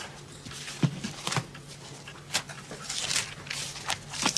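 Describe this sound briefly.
Pages of a thick reference book being turned and riffled.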